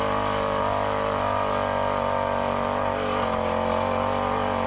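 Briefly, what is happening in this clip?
Can-Am Outlander X MR 850 ATV's V-twin engine, heard through a Yoshimura slip-on exhaust, pulling steadily under throttle with a few brief lifts.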